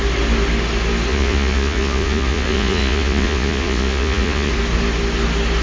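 Colour photocopier running at standby: a steady hum with a few constant low tones under an even hiss. A faint short high beep sounds about halfway through.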